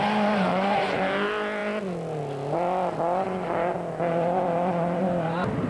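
Rally car engine revving hard on a gravel stage. Its pitch falls as the throttle lifts about two seconds in, then climbs and wavers again as the car drives through the bend. Shortly before the end the sound changes abruptly to another car's engine.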